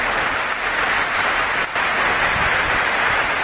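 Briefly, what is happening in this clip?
Heavy tropical rain falling steadily, a dense, even rush of rain.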